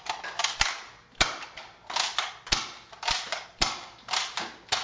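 Nerf Spectre REV-5 spring-powered dart revolver being cocked and fired over and over: a string of sharp snaps and clacks, about two a second.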